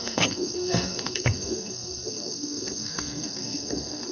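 Outdoor insect chorus at dusk: a steady high-pitched trilling that holds unchanged, with a few faint clicks in the first second and a half.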